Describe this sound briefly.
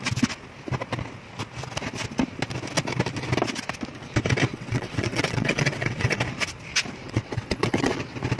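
Knife blade scraping old glue and wood residue off the bridge footprint on the top of a nylon-string classical guitar: quick, irregular scratching strokes with many small clicks.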